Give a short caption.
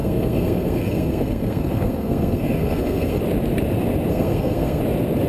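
Wind rushing over the microphone and tyres rumbling on loose gravel during a mountain-bike descent of a dirt fire road.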